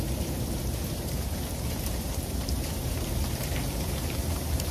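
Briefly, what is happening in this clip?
Freezing rain of an ice storm falling steadily, with many small sharp ticks of drops hitting hard surfaces, over a low steady rumble.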